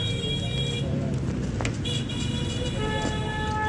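Vehicle horns honking in traffic over the steady low rumble of a moving vehicle. A high-pitched horn sounds for about a second near the start and again from about two seconds in, and a lower horn joins at about three seconds and holds.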